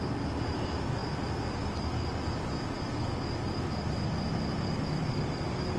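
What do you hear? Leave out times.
Night insects chirping in a steady, fast pulsing rhythm over a constant low rumbling background noise.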